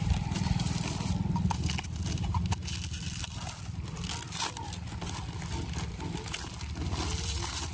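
Clear plastic wrapping crinkling and crackling as it is torn and peeled off a small wooden box by hand, a quick run of short crackles, over a steady low rumble.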